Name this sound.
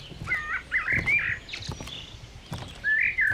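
songbird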